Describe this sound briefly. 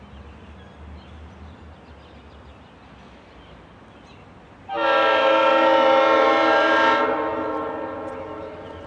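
Diesel locomotive air horn sounding the grade-crossing signal, long, long, short, long, as a freight train approaches. Each blast is a chord of several steady notes, and a faint low rumble runs underneath.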